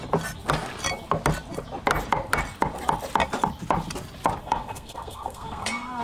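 Knife chopping spring onions on a wooden chopping block in quick, even strokes, about three to four a second, stopping about four and a half seconds in. A short pitched call follows about a second later.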